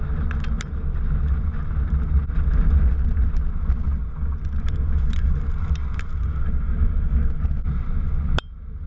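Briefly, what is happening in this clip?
Car driving fast on a gravel road, heard from a camera mounted low on its side by the front wheel: heavy wind buffeting on the microphone over tyre noise on the gravel, with sharp ticks of small stones flicked against the body.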